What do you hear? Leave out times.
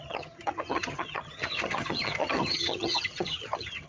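Kampung chickens clucking continually with many short calls.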